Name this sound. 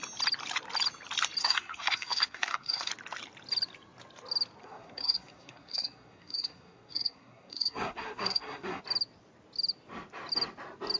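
cricket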